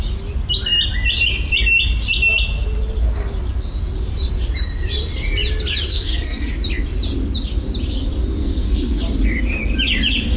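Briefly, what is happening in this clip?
Small songbirds chirping and trilling in a garden.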